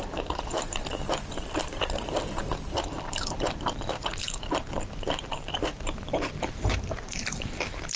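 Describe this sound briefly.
Close-miked chewing of mouthfuls of rice and buffalo meat curry, a steady run of small mouth clicks with a few louder bites along the way. Fingers mix rice on a steel plate in between.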